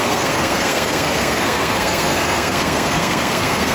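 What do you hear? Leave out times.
A shallow, rocky river rushing over stones in a steady wash.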